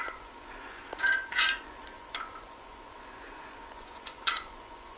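A few faint metallic clinks and light rattles of a steel timing chain being handled onto a crankshaft sprocket, the loudest about one and a half seconds in, against near silence.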